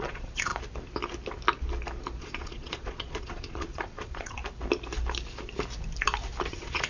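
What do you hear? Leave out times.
Close-miked biting and chewing of a chocolate ice cream bar with a crunchy coating: a dense, irregular run of crunches and small wet mouth clicks.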